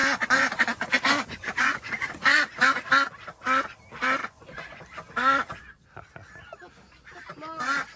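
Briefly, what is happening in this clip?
A group of white domestic ducks quacking loudly and over and over in quick runs of calls.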